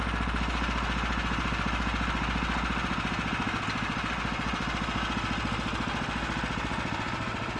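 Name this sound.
sawmill engine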